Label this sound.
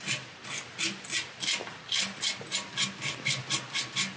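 sandpaper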